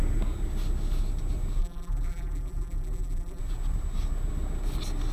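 Suzuki Alto on the move, heard from inside the cabin: a steady low rumble of engine and road noise, with a few faint clicks.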